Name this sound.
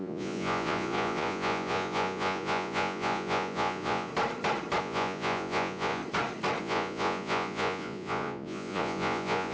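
power hammer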